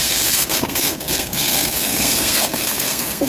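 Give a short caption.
Garden hose nozzle spraying a steady hissing jet of water onto a dog and the driveway.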